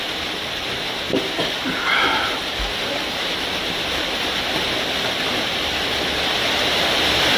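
Fingers squishing and mixing rice and curry on a plate by hand, with one sharp click about a second in, over a steady hiss that swells slightly toward the end.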